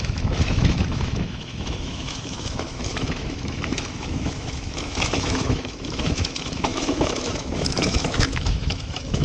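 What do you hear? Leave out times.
Mountain bike descending a dirt trail at speed: wind buffeting the action camera's microphone, tyres running over dirt, and the bike rattling with frequent short knocks over bumps.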